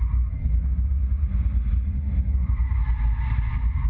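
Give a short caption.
Nissan 200SX drift car's engine running hard inside the cabin, its revs rising and falling again and again, with tyres squealing in several stretches as the car drifts.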